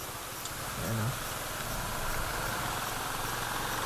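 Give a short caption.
Honda XRM125 Fi motorcycle's single-cylinder four-stroke engine running under way, with a steady rush of road and wind noise heard from a camera on the moving bike.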